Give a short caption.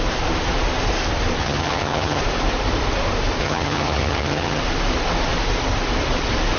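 Water rushing and foaming along the hull of the paddle steamer Waverley as she steams ahead, with wind buffeting the microphone.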